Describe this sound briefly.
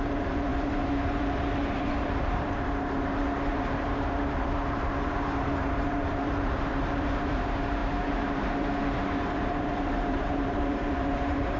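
Wind and road rumble on the microphone of a moving bicycle-mounted GoPro, steady throughout.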